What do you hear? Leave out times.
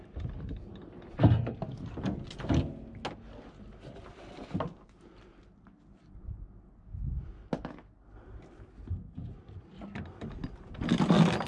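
Scrap metal being handled: irregular sharp knocks, clinks and rattles.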